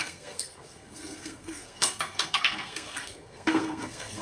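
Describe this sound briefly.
Small knocks, clicks and rustles at irregular moments, the sound of objects being handled and set down off-camera.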